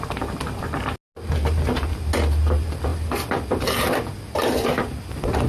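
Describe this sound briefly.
Cooking sounds at a gas stove: scattered clicks and knocks as the burner knob is handled and turned, over a low steady rumble.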